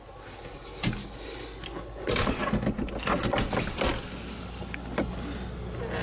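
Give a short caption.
Clicks, knocks and creaks of handling and movement.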